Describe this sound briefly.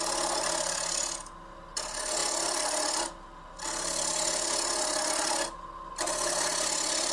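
Half-inch bowl gouge cutting end grain on a spinning wooden winged-box blank on a lathe.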